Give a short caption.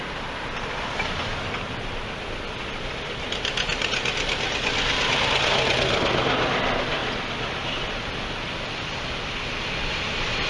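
Wind and road noise from a moving car, with the engines of a column of passing tractors.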